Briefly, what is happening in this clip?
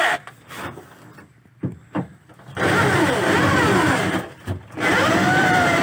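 Corded electric drill boring into a truck bed's sheet metal, with a self-tapping metal screw chucked in as an eighth-inch bit.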